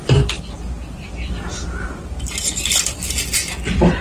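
A single light knock, then faint scratchy scraping of a spoon scooping sandy crumb crust mix and dropping it into paper liners in a mini muffin tin.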